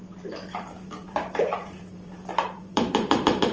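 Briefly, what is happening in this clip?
Metal spoon stirring a liquid batter in a plastic mixing bowl.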